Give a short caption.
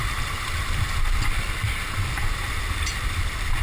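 Steady rush of a waterfall, with uneven low rumbling buffets on the body-worn camera's microphone and a few faint clicks.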